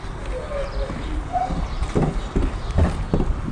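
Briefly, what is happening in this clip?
Footsteps on a wooden porch and its steps.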